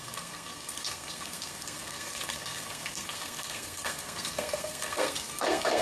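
Hot oil sizzling steadily in a stainless steel pressure cooker as green chillies, curry leaves and ginger-garlic paste go in. Near the end a wooden spatula starts stirring, scraping and knocking against the steel pot several times in quick succession, the loudest sound.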